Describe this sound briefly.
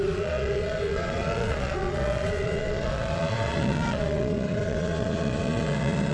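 2019 BMW S 1000 RR's inline-four engine heard from on the bike. It holds a steady, fairly low note through a long corner.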